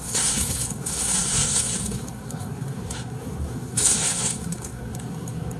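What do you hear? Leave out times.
Plastic bag crinkling and rustling as it is handled, in two bursts.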